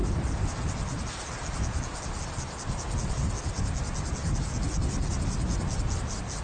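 Insects stridulating in a high, rhythmic pulsing of about five strokes a second, growing louder about halfway through, over a low steady rumble.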